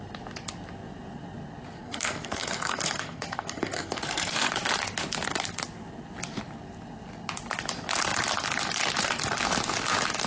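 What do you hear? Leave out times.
Plastic packet of dried rice noodles crinkling in irregular bursts as hands open it and tip the noodles out.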